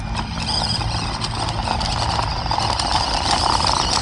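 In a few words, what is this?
RC car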